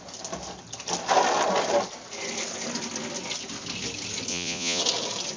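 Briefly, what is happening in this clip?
Water from a hose spraying and splashing against the plastic inner door and liner of a refrigerator, rinsing it clean. A few sharp knocks of plastic being handled come first.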